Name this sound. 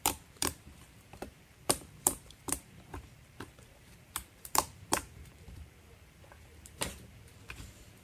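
slime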